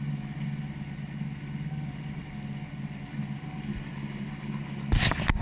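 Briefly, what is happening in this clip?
Yamaha WaveRunner personal watercraft engine running at a low, steady throttle.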